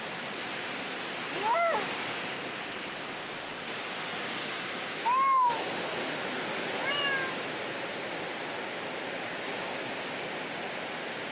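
A cat in labour meowing four times, short arching calls with the second and loudest about five seconds in, over a steady hiss.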